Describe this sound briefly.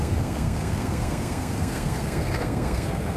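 Strong sea surf breaking and washing through shallow water in a steady rush, with wind buffeting the microphone.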